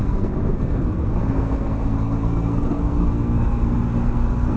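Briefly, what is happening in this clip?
Motorcycle engine running hard at steady highway speed under heavy wind rush.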